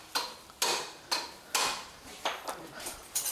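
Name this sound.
hammer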